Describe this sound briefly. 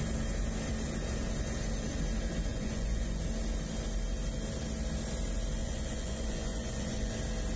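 Helicopter turbine engine and rotor running steadily, heard close up from aboard, with a constant high turbine whine over a low rotor drone.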